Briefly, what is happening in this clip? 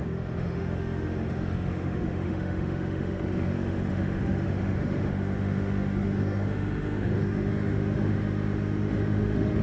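Husqvarna Svartpilen 401's single-cylinder engine pulling away under acceleration.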